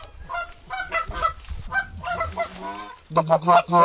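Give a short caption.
Canada goose honks and clucks: loud, rapid strings of short notes in several runs with brief breaks, some notes sliding in pitch.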